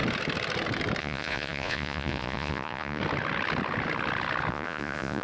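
Polikarpov Po-2 biplane's five-cylinder Shvetsov M-11 radial engine and propeller running steadily in a flypast, a rapid even beat.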